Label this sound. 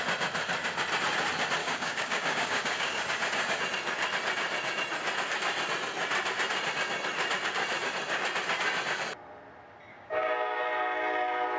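train horn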